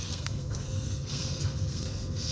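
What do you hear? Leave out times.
Newborn puppies suckling, with many small wet clicks and smacks, over a steady low hum.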